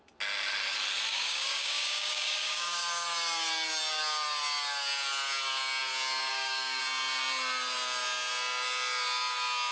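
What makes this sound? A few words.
angle grinder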